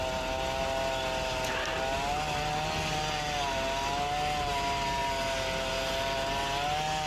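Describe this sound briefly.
Chainsaw running at high revs, its pitch sagging briefly several times and recovering as it takes load in the cut.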